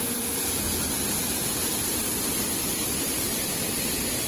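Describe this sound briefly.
Steady rushing of a waterfall pouring into a pool and of fast-flowing river water.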